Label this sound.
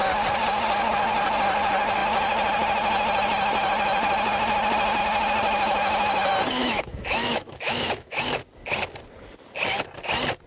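ice auger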